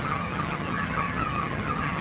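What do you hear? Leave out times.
A flock of birds calling and squawking over each other against a steady rush of surf.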